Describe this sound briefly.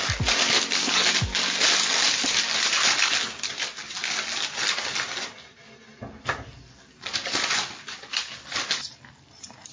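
Cooking sounds: chopsticks clinking and scraping in a stainless steel pot of instant ramen, with scattered clicks and knocks.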